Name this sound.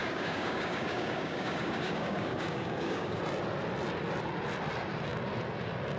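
jet aircraft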